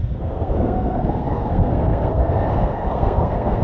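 Steady rumbling wind noise buffeting an action camera's microphone in flight under a tandem paraglider, with a faint wavering tone running through it.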